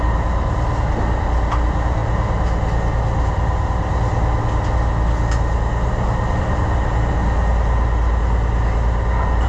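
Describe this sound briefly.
Steady low drone of the fishing boat's engine machinery running, heard inside the galley, with a few light clinks as lasagna is served onto a plate.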